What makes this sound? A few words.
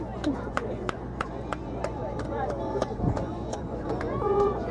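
clapping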